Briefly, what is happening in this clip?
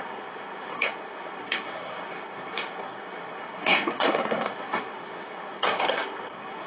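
Tin snips cutting a round fan hole out of a thin plastic tote lid.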